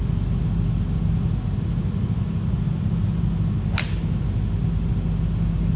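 A golf club striking a ball: one sharp crack about three and a half seconds in, over a steady low rumble.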